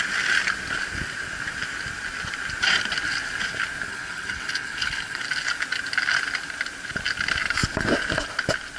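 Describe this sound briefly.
Gear being loaded into a car's boot.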